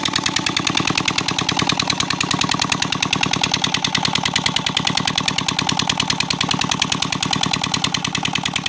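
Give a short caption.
25 hp KAM stationary diesel engine running steadily under load, driving a water pump through a flat belt, with a rapid even beat.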